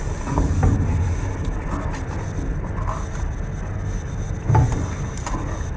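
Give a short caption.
Wooden spoon stirring milk and pudding mix in a stainless steel pot, faintly scraping and rubbing against the pot's bottom and sides.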